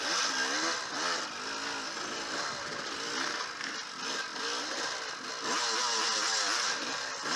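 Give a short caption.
Dirt bike engine running on a trail ride, its pitch rising and falling constantly with the throttle.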